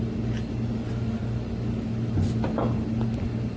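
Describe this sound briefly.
Steady low hum of kitchen machinery, such as a ventilation fan or refrigeration unit, with a few sharp clicks and knocks of utensils and small dishes on the counter and cutting board.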